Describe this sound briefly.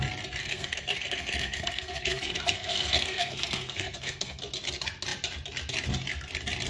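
Wire whisk beating a runny mix of eggs, oil and melted butter fast in an earthenware bowl: a continuous quick wet rattling and scraping of the wires against the bowl.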